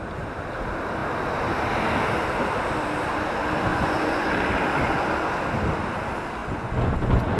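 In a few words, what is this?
passing bus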